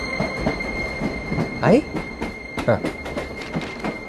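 Passenger train running, heard from inside the carriage: a steady rumble of wheels on track with a thin, steady high whine.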